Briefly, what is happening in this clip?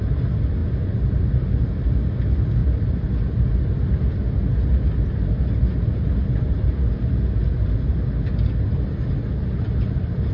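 Steady low rumble of an airliner cabin in flight: jet engine and airflow noise heard from a window seat, with a faint steady tone above it.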